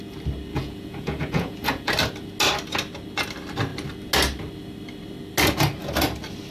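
Irregular clicks and sharp knocks of hard objects being handled. The loudest come about two and a half seconds in, again around four and a half seconds, and twice between five and a half and six and a half seconds.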